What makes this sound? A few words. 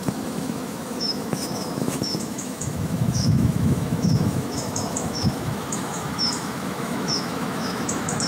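chirping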